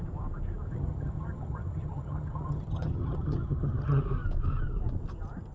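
Road and engine noise inside a car at highway speed, picked up by the dashcam: a steady low rumble. Faint indistinct voices sit under it, and a few sharp clicks come in the second half.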